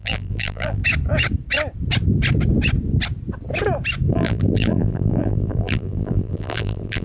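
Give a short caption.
Chukar partridge calling in long, rapid runs of clucks. Patches of low rumbling noise come and go beneath the calls.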